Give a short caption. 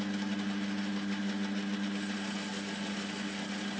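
Metal lathe running steadily with a motor hum while the tool cuts a cast iron workpiece, giving an even cutting hiss.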